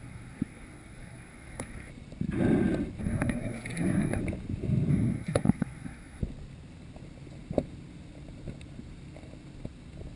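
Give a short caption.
Muffled underwater water noise from a swimming freediver, swishing and sloshing against a head-mounted GoPro dive housing in several pulses, with a few sharp clicks and knocks in between.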